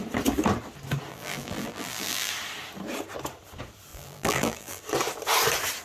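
Rubbing and soft knocks as a rolled leather shoulder is handled on a table. A little over halfway through, louder knocks and scrapes as a split cardboard tube is picked up and moved.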